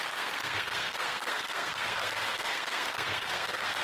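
Audience applauding, a dense, steady patter of many hands clapping at once.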